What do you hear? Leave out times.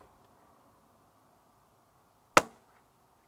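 CZ 457 bolt-action .22 rimfire rifle firing SK Rifle Match .22 LR.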